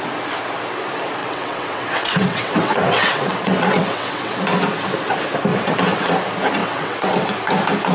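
A hot steel blade quenched in oil in a small steel tank: the oil sizzles and crackles as it burns, with many sharp clicks and clatter of the blade and tongs against the tank. It starts suddenly and grows louder about one and a half seconds in.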